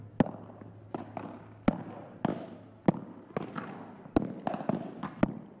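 Padel ball being hit back and forth in a rally: a quick series of sharp pops from racket strikes and bounces, the loudest about once a second with lighter ones in between.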